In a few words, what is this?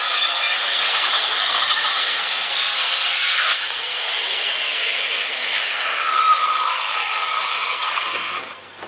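circular saw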